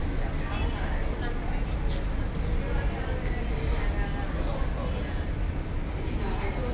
NTU Hospital Station, Taipei City - At the metro stations
At the metro stations., People waiting and traveling walking, (Sound and Taiwan -Taiwan SoundMap project/SoundMap20121129-10), Binaural recordings, Sony PCM D50 + Soundman OKM II
29 November 2012, 13:04